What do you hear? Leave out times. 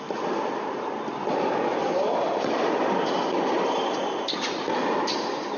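Tennis rally in an indoor hall.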